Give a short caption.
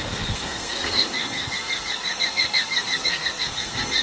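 A bird calling.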